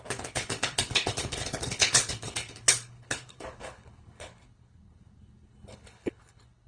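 A deck of playing cards being shuffled: a fast, dense run of card clicks for about three seconds, ending in one sharp snap, then a few scattered clicks as the cards are handled.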